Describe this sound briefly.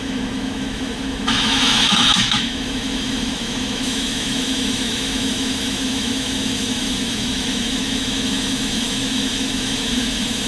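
Gravity-feed paint spray gun hissing in long stretches as the trigger is pulled and released, over the steady hum of a spray booth's ventilation.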